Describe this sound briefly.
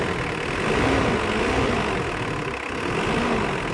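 Mitsubishi 4D56 2.5-litre four-cylinder turbodiesel running with a steady low clatter.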